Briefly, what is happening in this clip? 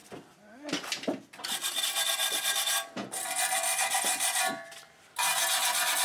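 Hand scrubbing and scraping at the steel face of a rear wheel hub, in four long back-to-back bouts of rubbing with a metallic ring.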